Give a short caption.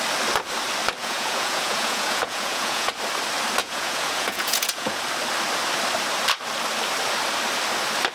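Steady rush of a rocky mountain stream.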